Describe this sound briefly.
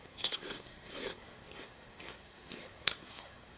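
Close-up crunching and chewing of crunchy Oh!Gamja potato snack sticks.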